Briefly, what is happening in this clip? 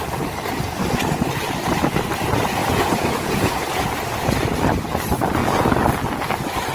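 Sea waves washing and splashing against the concrete tetrapods of a breakwater, with wind buffeting the microphone.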